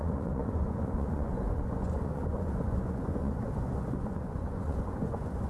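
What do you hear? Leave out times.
Deep, steady rumble of a huge rockfall, a mass of rock and debris cascading down a steep cliff face after a controlled demolition blast.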